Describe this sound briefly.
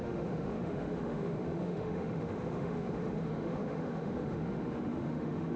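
Steady, even drone of a Boeing 777's cabin noise heard inside its lavatory: a low, unchanging rumble of engines and airflow.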